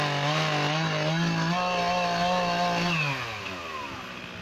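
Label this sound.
chainsaw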